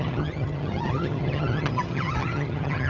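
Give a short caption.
Wind rumbling on the microphone out on an open lake.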